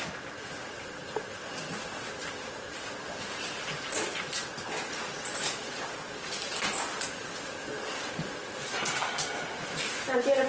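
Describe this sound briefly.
A leashed dog searching a room by scent: scattered short, soft clicks and rustles over a faint steady hum.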